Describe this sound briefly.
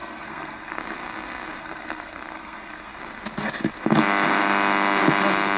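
A ghost-box radio sweeping through stations: steady static hiss broken by short clicks and clipped snippets of broadcast sound.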